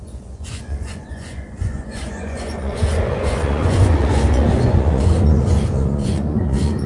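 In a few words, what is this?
clay scraping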